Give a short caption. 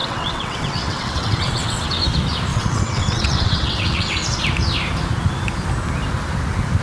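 Small songbirds singing, with repeated high trills and chirping phrases coming and going, over a steady low rumble of wind on the microphone.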